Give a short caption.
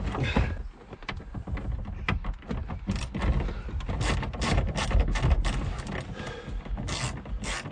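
Ratchet driver clicking in quick runs as T20 Torx screws are backed out of a plastic footwell kick-panel trim, with handling knocks.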